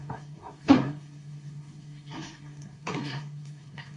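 Kitchen clatter at a steel sink: one sharp knock about a second in, then a few softer knocks and rustles as a bowl and plastic are handled, over a steady low hum.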